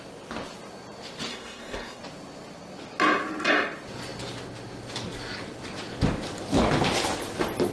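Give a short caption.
Food scraped off a plate into a plastic-bag-lined trash can.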